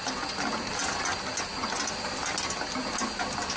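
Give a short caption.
Solid tube ice cylinders clattering and clinking as they tumble out of a tube ice machine's discharge chute onto a pile in a plastic tub during the ice harvest, with a steady high tone underneath.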